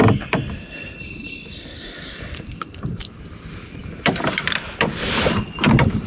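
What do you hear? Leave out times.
Sharp knocks and bumps in a small boat while a small sunfish is handled and unhooked, in two clusters.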